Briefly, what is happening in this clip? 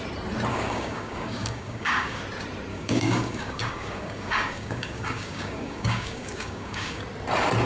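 A steel serving spoon scraping and tapping against a foil takeaway box and a ceramic plate while rice is spooned out, with handling of the foil and plastic wrapping.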